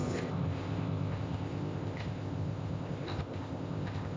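Steady low drone of a car's engine and tyres on the road, heard from inside the moving car, with a brief high hiss at the very start.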